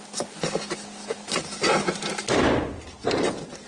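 Hand handling and pulling the Ford Explorer's plastic bonnet release lever in the driver's footwell: a series of light clicks and knocks, then a louder clunk about halfway through.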